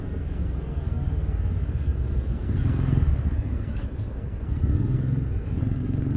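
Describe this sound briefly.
Road traffic passing, with engines rumbling.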